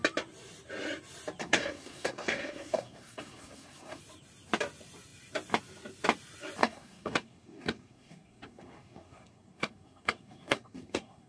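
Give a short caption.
A series of sharp knocks on wood, about a dozen and irregularly spaced, with rubbing and scraping sounds between them. This is kitchen work.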